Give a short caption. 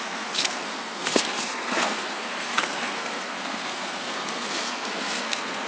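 Footsteps and leaves brushing while walking along a path through dense coffee shrubs, over a steady rushing noise.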